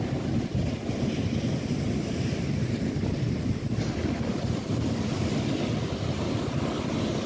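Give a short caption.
Lake Erie waves rolling in and breaking on the shore in a continuous wash of surf, swelling and easing, with wind buffeting the microphone.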